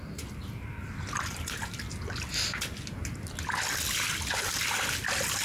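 Hands groping and scooping through shallow muddy water, splashing and sloshing. A few small splashes at first, then louder, almost continuous sloshing from about three and a half seconds in.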